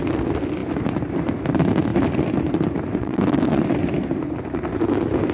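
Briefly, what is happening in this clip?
Large aerial fireworks display going off in a dense, unbroken barrage of overlapping bangs and crackles.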